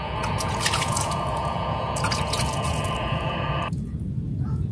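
Water trickling and dripping over a wet rock used as a sharpening stone, with a few sharp drips.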